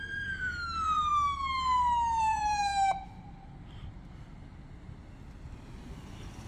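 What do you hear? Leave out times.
Fire department ambulance's siren giving one wail: a quick rise, a held high tone.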